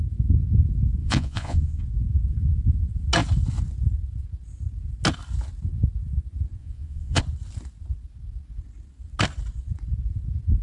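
A long-handled pick striking hard, dry earth in slow, regular blows, six strikes about two seconds apart, over a steady low rumble.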